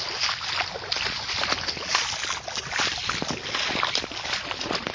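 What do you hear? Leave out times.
Feet in sneakers wading through ankle-deep seawater, a run of short sloshing splashes with each step.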